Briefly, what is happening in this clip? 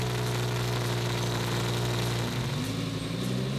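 Supercharged Lamborghini Huracán V10 running loud on a chassis dyno through a custom titanium center-mount exhaust.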